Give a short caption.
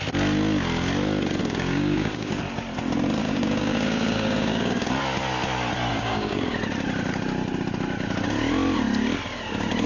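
Off-road enduro motorcycle engine revving up and down again and again as the bike is worked slowly over obstacles, the pitch rising and falling with each burst of throttle.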